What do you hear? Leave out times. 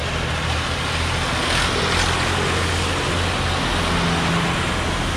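Massey Ferguson 3070 tractor's diesel engine running steadily as it drives slowly past at close range, with more tractors following in procession.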